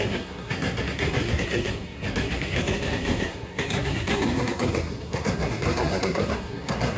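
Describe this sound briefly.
Freight train of covered hopper cars rolling past close by.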